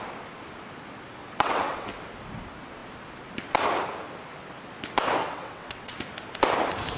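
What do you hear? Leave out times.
Wind buffeting the microphone.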